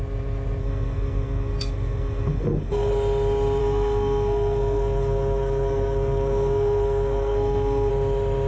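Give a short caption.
Truck engine and hydraulic pump running steadily at raised revs to drive the loader crane, a constant pitched hum.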